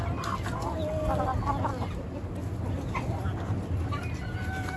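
Backyard flock of chickens, hens and roosters, clucking while feeding, with many short overlapping calls.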